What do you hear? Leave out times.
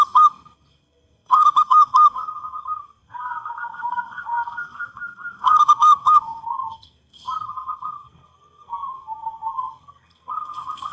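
Zebra dove (perkutut) singing.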